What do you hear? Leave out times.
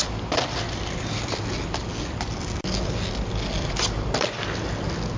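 Skateboard rolling on asphalt.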